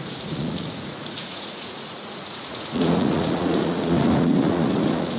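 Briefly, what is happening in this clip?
Heavy rain pouring in a thunderstorm, with thunder rumbling.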